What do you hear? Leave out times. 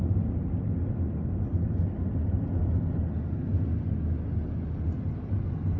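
Car interior noise while driving: a steady low rumble of engine and tyres on the road.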